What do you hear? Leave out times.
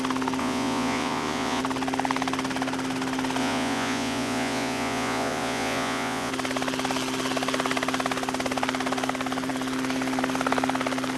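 RotorWay A600 Talon kit helicopter hovering low over the ground.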